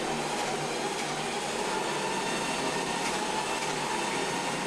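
Electric winch motor on an off-road wrecker running with a steady whine, hauling in wire rope to raise the boom.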